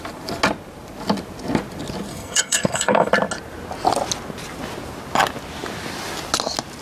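Sharp metal clicks and clinks of valve-train parts being handled on a Volvo B200E cylinder head as a valve is stripped with a spring compressor: a quick cluster of clinks about two and a half seconds in, and single clicks scattered before and after.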